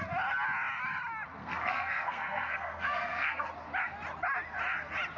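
A dog barking and yelping shrilly during an agility run: long, nearly unbroken volleys at first, then separate yelps about two or three a second.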